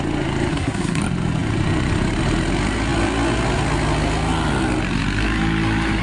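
Small dirt bike and ATV engines idling and revving, their pitch rising and falling. The deep engine drone cuts off suddenly near the end.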